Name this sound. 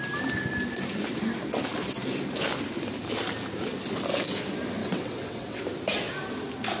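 footsteps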